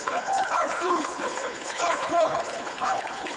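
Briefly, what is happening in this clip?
A man's speech carried over a public-address system in a large arena, heard from the audience seats.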